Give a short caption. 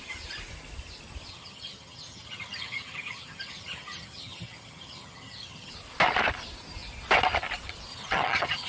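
Southern ground hornbill striking a tortoise shell with its bill.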